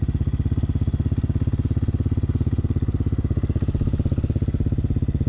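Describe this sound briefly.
Hawk 250cc dirt bike's single-cylinder engine running at low speed in first gear through slow, tight turns.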